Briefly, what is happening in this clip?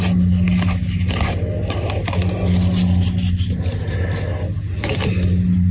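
Hockey trading cards and their packaging being handled: scattered soft rustles and small clicks, over a steady low hum.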